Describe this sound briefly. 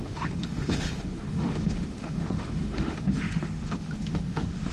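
Wind rumbling on the microphone over light water sounds around a small boat.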